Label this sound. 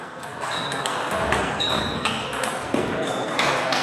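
table tennis ball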